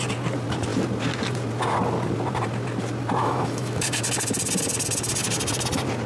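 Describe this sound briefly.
Felt-tip magic marker scratching across coloring-book paper in short coloring strokes.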